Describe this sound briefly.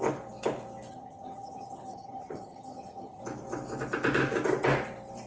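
Pinking shears snipping through ironing-board fabric.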